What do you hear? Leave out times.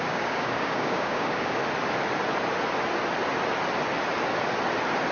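Heavy rain falling steadily, an even hiss with no thunder.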